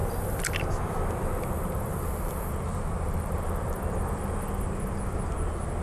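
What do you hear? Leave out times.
A spinning reel being cranked to bring back a cast lure, over a steady low rumble of wind on the microphone.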